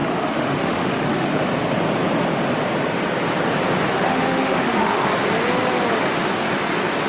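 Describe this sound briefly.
Ocean surf breaking on the rocks at the foot of a sea cliff, heard from above as a steady, unbroken wash of noise.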